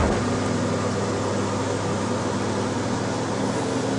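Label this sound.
hum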